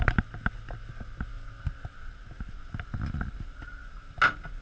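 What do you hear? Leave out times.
A sailboat under way: a steady low rumble with a faint steady hum, broken by scattered knocks and clicks from a GoPro camera being handled.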